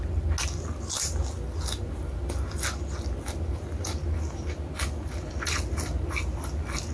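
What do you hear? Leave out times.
Close-miked chewing of crispy battered fried chicken, with scattered sharp crunches throughout.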